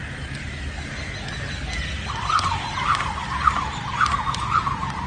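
Skipping rope spinning fast, starting a little over one and a half seconds in: a rising-and-falling whir with each turn, about three turns a second, with light ticks as the rope strikes the concrete.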